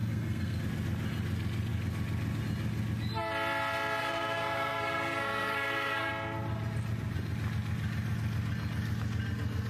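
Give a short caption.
Canadian Pacific GE ES44AC (GEVO) diesel locomotive passing, its engine rumbling steadily, and sounding its horn.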